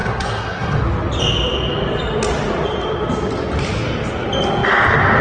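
Basketball bouncing on a gym floor, with short sneaker squeaks and voices echoing in the hall. The noise rises sharply about four and a half seconds in.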